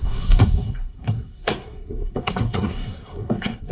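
Irregular knocks and clicks from a Foxbody Mustang's brake pedal and footwell as the pedal is pushed down by hand to test the brakes. There is one louder knock about half a second in, then a run of smaller clicks in the second half.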